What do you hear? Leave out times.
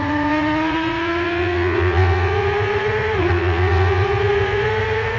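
Honda supersport race motorcycle's engine heard on board at high revs, around 12,000 to 13,000 rpm.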